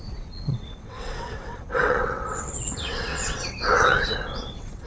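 Outdoor ambience with small birds chirping in short high calls. Two louder, rougher sounds come about two and four seconds in.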